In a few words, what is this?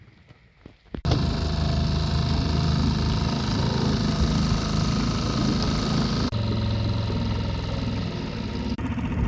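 outboard motor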